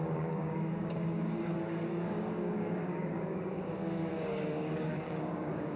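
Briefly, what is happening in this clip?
Several 1600-class autocross cars race round a dirt oval, their engines blending into a loud, steady drone. The pitch wavers up and down as the drivers accelerate and back off through the bend.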